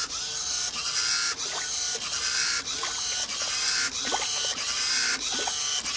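Electric wave-generator paddle of a small wave tank whirring as it drives waves down the tank, its motor whine rising in pitch again and again over a steady high hiss.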